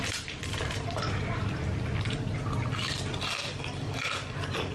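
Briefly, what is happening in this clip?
Crunchy bites and chewing of a fried kerupuk cracker, a series of sharp crisp cracks.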